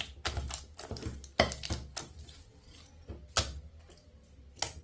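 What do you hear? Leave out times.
Plastic potato masher mashing bananas in a bowl.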